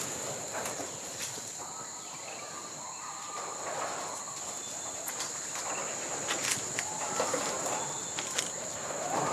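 Insects droning steadily at a high pitch, with faint rustling and a few soft clicks over it.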